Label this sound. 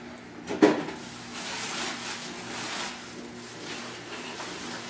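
knock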